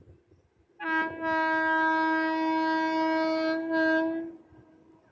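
Indian Railways locomotive horn sounding one long steady note for about three and a half seconds, starting about a second in, with a brief dip just before it stops.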